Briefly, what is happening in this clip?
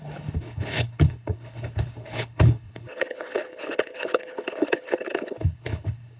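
A stand mixer kneading dough runs loud and steady.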